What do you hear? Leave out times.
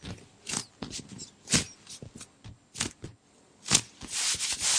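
Giant polyurethane foam squishy toy squeezed and scratched by hand close to the microphone.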